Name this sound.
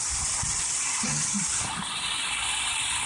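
waterwheel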